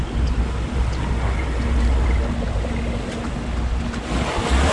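Wind rumbling and buffeting on the microphone over outdoor street ambience, with a brief louder rushing swell near the end.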